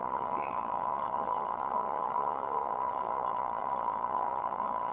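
Aquarium filter running: a steady whirring noise with a faint even tone in it, unchanging throughout.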